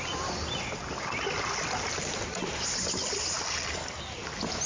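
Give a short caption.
Hands fitting a kayak seat and pulling webbing straps through plastic buckles: rustling, scraping and small clicks against the corrugated plastic hull.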